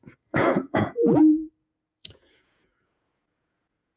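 A man's short breathy laugh about half a second in, ending in a brief falling-then-level tone, followed by a faint click and then near silence.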